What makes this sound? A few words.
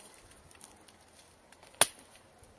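chopping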